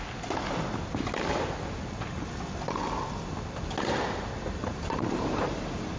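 Tennis ball struck back and forth by rackets in a rally: about six sharp hits, roughly a second apart.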